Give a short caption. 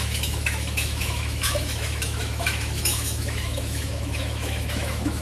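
Water running from a kitchen tap while cutlery is washed in the sink, with frequent light metal clinks, over a steady low hum.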